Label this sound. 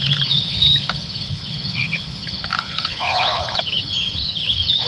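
animal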